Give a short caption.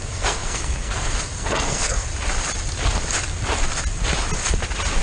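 Footsteps of a person walking at a steady pace through a thick layer of fallen leaves on a forest floor, each step a crunch and rustle.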